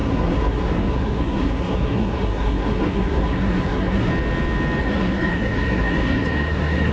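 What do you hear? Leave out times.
Airbus A321 jet engines at takeoff thrust, heard from inside the cabin: a loud, steady roar with a high whine, over a deep runway rumble.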